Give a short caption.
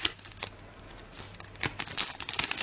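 Clear plastic card sleeve crinkling as a photocard is pulled out of it.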